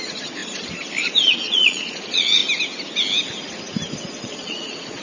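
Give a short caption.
Songbirds singing: quick runs of short chirps and trills, coming in bursts with brief pauses between them.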